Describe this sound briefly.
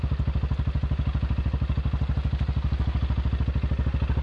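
ATV engine running at a steady, even speed.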